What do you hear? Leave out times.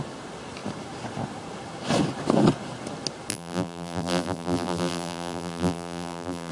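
Webbing straps and buckles on a dry bag being handled and adjusted on an inflatable packraft: rustling and scraping.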